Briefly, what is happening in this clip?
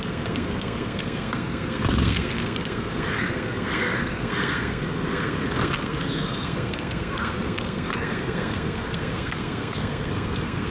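Eurasian nuthatch at seed on the ground.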